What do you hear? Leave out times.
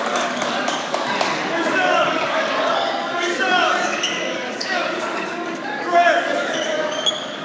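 Basketball being dribbled on a hardwood gym court, with players' and spectators' voices echoing through the large gym.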